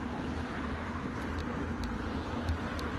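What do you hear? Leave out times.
Steady wind and tyre noise from a road bicycle, picked up by a handlebar-mounted camera.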